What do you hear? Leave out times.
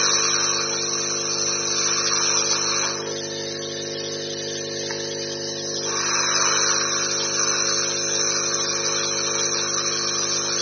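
Hot-air rework gun blowing: a steady hiss of air over a motor hum, louder in three long stretches, while it heats small capacitors off an old laptop motherboard to desolder them.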